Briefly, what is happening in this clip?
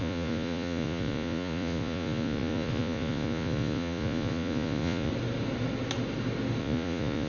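Steady, unchanging hum of a kitchen appliance's fan running, with a low drone underneath.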